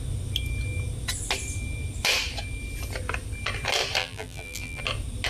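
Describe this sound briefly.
Hard plastic toy truck parts clicking and knocking together as they are handled and fitted.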